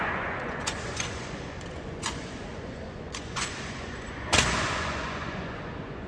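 Honor guard's drill strikes on the memorial hall's stone floor: a loud crack right at the start and another about four and a half seconds later, with lighter taps between. Each one rings on with a long echo.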